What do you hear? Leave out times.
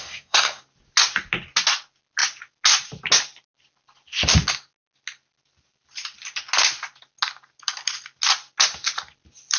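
Kitten playing with a cat-teaser wand on carpet.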